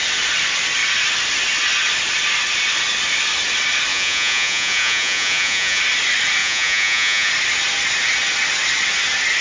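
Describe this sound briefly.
Electric motor of a marble floor grinding and polishing machine running.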